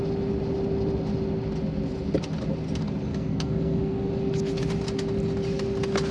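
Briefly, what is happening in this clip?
Airbus A320-family jet airliner heard from inside the cabin as it slows after landing and taxis off the runway: a steady rumble of engines and rolling with a held hum tone, and scattered short clicks and rattles.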